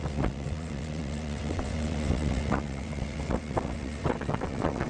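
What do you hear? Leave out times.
Small vintage car's engine running while driving, with wind and road noise and frequent rattles in the cabin.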